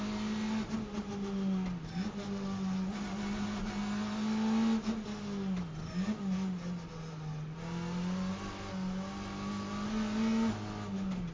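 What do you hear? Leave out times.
Citroën C2 R2 Max rally car's 1.6-litre naturally aspirated four-cylinder engine at racing load, heard from inside the cabin. Its pitch keeps rising and falling as it accelerates, lifts off and shifts through the sequential gearbox, with several short dips in the revs.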